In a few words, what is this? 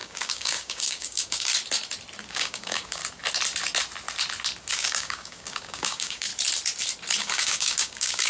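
wrapper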